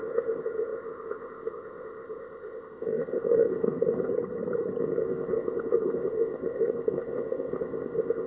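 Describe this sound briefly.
A scuba diver breathing through a regulator, heard underwater: a short hiss on each inhalation.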